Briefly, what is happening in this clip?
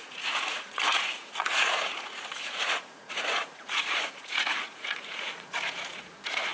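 Frosties and melted chocolate being stirred with a metal spoon in an aluminium mess tin: the cereal flakes crunch and crackle in uneven strokes.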